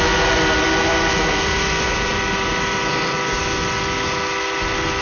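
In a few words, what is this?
train whistle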